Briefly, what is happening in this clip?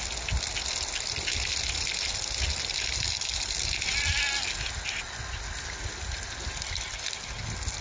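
Piglets and a sow chewing and slurping a watermelon, a steady wet crunching. There are about four short bleat-like animal calls.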